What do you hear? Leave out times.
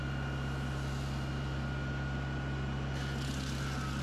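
John Deere 60G compact excavator running steadily while its Baumalight brush mulcher head spins with a high whine. The whine sags and recovers each time the head bites into brush.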